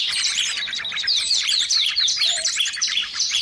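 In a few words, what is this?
songbird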